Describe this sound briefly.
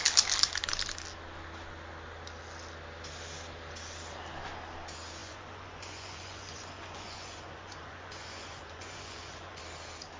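SprayMax 2K clear coat aerosol can spraying in many short hissing bursts as a first light coat goes onto motorcycle fairings.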